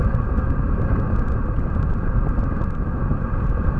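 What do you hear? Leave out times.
Wind buffeting a bike-mounted camera's microphone at descending speed: a steady, dense low rumble.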